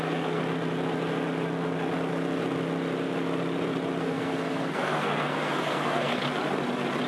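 A motor engine running with a steady droning note, its pitch shifting about five seconds in.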